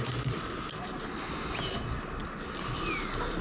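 A few light clicks and taps from a tape measure being handled against a metal awning bracket, several in the first half-second and single ones about a second in and near the end. Faint bird chirps in the background.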